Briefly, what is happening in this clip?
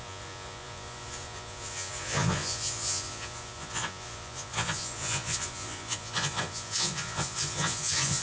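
Hand tools and a metal Carter YFA carburetor being handled while its screws are driven in: scattered clicks and light taps of the screwdriver and carburetor body.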